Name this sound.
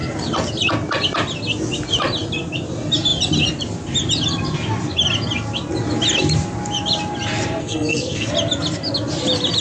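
chickens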